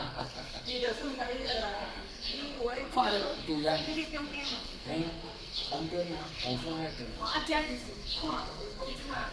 太麻里車站, Taimali Township, Taitung County - At the train station platform
At the train station platform, Train arrives at the station, Bird cry, Station Message Broadcast, Chicken roar, A group of seniors chatting
Taimali Township, 站前路2號, 30 March 2018, ~06:00